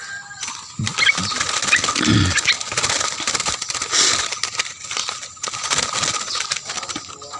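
Small birds fluttering and scrabbling in a wire-mesh cage, with scattered rustles and clicks as the cage is handled and a few short chirps.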